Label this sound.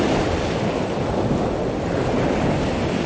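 ocean wave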